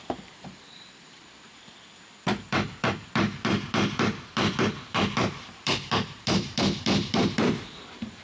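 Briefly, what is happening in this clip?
Hammer blows: a few scattered taps.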